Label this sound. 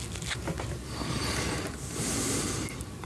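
handling noise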